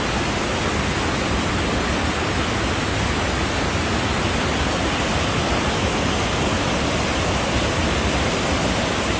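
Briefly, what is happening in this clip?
Waterfall pouring down a stepped rock face into a pool: a loud, steady rush of falling water.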